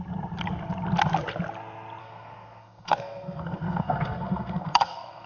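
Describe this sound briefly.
Water gurgling and sloshing around a camera at the water's surface, in three swells with sharp clicks, over a steady low drone.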